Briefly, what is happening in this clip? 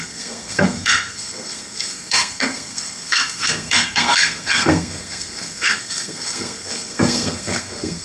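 A metal spatula scrapes and taps against a frying pan as flaked tuna is stir-fried, over a steady sizzle from the pan. The scraping comes in irregular flurries, with a couple of brief lulls where mostly the sizzle is left.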